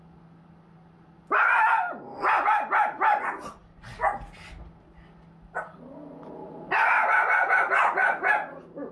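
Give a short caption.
Small white dogs barking in rapid volleys, several bursts of quick barks with short pauses between them. A low steady hum runs underneath.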